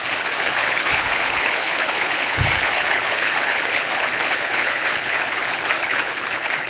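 Audience applauding: steady clapping that eases off near the end.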